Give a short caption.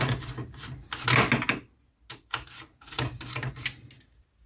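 Screwdriver turning out small screws from a Land Rover Discovery 4 plastic centre console, with irregular clicks, taps and knocks as the console and its trim pieces are handled. The sounds come in uneven bursts with short silent breaks.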